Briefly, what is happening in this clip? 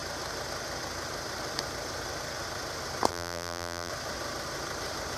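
Level crossing audible warning alarm sounding continuously while the crossing is closed to road traffic for an approaching train.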